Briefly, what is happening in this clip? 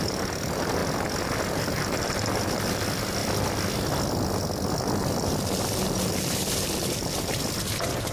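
Fat bike rolling along a wet dirt and leaf-covered trail: a steady rumble from the wide knobby tyres with rattles from the bike.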